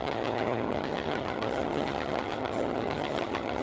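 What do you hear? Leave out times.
Diesel-hauled charter train passing.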